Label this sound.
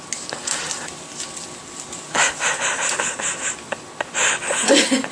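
wrapping paper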